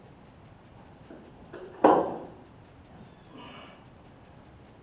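A single sharp knock about one and a half seconds in, with a couple of fainter knocks just before it, as a glued PVC fitting is pushed onto a vent pipe overhead.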